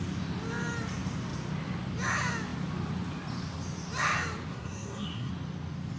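Two loud, harsh animal calls about two seconds apart, each about half a second long, with faint high bird chirps between them.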